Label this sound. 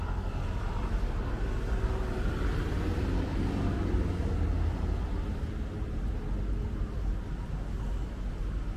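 traffic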